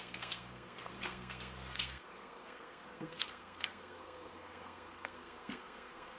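Honeybee buzzing close by, a low steady hum that stops abruptly about two seconds in, with light clicks and rustles from hands handling paper labels and glass honey jars.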